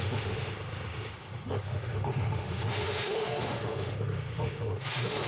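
Lions growling and snarling as they fight over a buffalo kill: continuous low, rumbling growls with louder, harsher outbursts several times.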